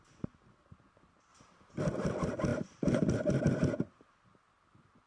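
Airsoft electric gun firing two rapid full-auto bursts about two seconds in, the second just after the first and a little longer, a fast mechanical rattle.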